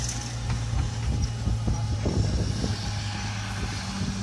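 Challenger MT765D tracked tractor's diesel engine running steadily as it pulls a seed drill past, a low even hum that eases slightly near the end as the tractor moves away.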